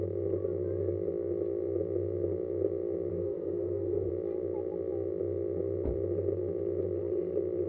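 Steady electric hum from the crashed multirotor lying on the ground, with a few faint high chirps over it and a brief click about six seconds in.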